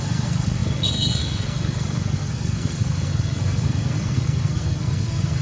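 A steady low rumble under a faint hiss, with one brief high-pitched call lasting about half a second around a second in.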